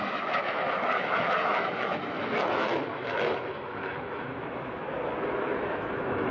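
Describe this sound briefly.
Lockheed Martin F-35A Lightning II's single Pratt & Whitney F135 afterburning turbofan running at high power as the jet pulls up in afterburner.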